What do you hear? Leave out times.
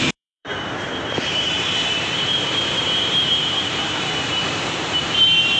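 Street traffic with vehicle horns honking over a steady traffic noise.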